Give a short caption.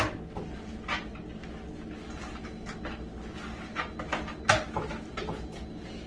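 Hands smoothing and patting a white paste over a taxidermy deer form: scattered soft taps and rubs.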